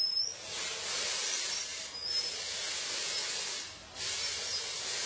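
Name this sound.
packing machine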